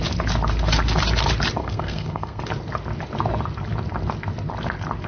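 Vegetable broth for couscous boiling in a steel pot: a steady bubbling with many small, irregular pops.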